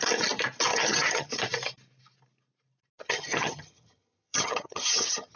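Paper rustling and crinkling in three bursts, one long and two short, as a greeting card and its envelope are handled and opened.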